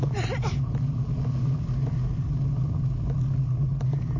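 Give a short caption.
Steady low rumble of a bicycle rolling over a sandy dirt trail: tyre noise and wind buffeting the bike-mounted camera's microphone.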